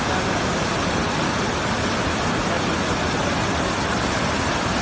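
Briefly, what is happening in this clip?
Waterfall: a steady, even rush of falling water.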